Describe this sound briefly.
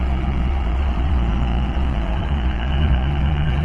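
Doosan D160S-5 forklift's 5.9-litre six-cylinder turbo diesel running steadily as the machine is driven and its forks lowered.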